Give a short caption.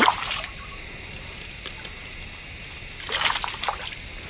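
An insect trilling steadily at a high pitch with a fast, even pulse.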